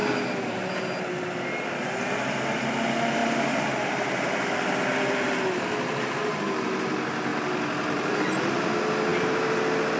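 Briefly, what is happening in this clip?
Gradall 534D-9 telehandler's engine running, its revs rising and falling as it carries and places a load.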